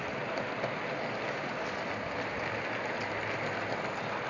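O gauge model freight train running: a steady rolling noise from the electric tank locomotive and the long rake of wagons on the track as the train climbs a grade.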